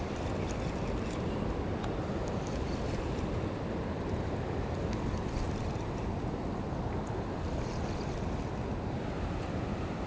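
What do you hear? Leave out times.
Steady wind buffeting the microphone over the rush of choppy river water.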